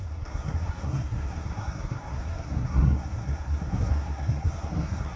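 Wind buffeting the microphone: an uneven low rumble that rises and falls in gusts, strongest about halfway through, over a faint steady hiss.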